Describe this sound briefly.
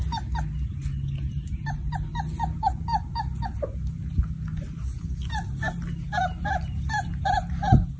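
Basset hound puppies whimpering and yipping in quick runs of short, high, falling cries, one after another. The runs come in several bouts.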